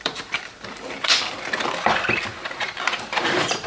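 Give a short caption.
Cardboard retail box being opened by hand.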